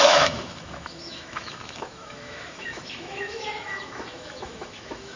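A brief scrape of a steel ladle scooping cooked rice in a steel bowl at the start. After that it is quiet, with faint bird chirps.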